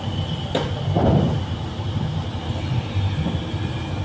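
Outdoor background rumble, steady and low, with a sharp knock about half a second in and a brief louder noise just after.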